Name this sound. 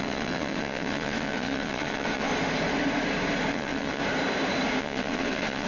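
train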